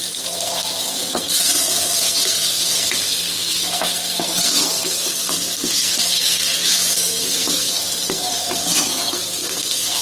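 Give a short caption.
Diced raw chicken sizzling in hot oil in a non-stick wok, stirred steadily with a wooden spatula that scrapes and knocks against the pan now and then.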